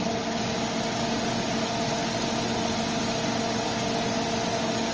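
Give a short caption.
Black tiger shrimp sizzling in garlic butter in a pan: a steady, even frying hiss, with a steady hum underneath.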